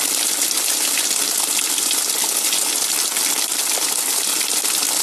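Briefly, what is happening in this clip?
Rainwater dripping fast and hard: a faint, steady, dense patter of many drops, with a few louder single drips standing out.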